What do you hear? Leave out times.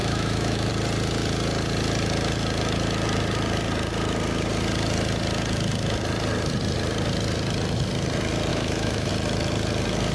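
Simplicity S1227 two-stage snow blower running steadily under load while its auger and impeller chew through deep snow and throw it from the chute.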